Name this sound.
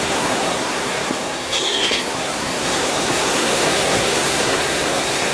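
gull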